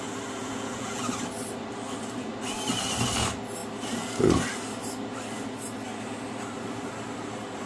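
Micro RC crawler's small electric motor and geared drivetrain whining steadily as it crawls over the course, with a short louder knock about four seconds in.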